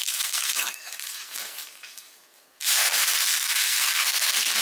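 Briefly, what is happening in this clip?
Unpacking a cardboard parcel and a bubble-wrapped lamp: plastic wrap rustling and crinkling, with tearing and handling of the packaging.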